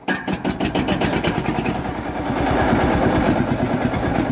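Field Marshall single-cylinder two-stroke diesel tractor engine catching on its shotgun-cartridge start and running, its firing strokes coming in a quick, even rhythm that grows louder over the first few seconds.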